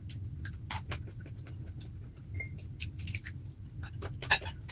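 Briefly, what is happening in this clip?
Eating at a table: scattered light clicks and taps of a spoon and fingers on plates, with some chewing, over a low steady hum.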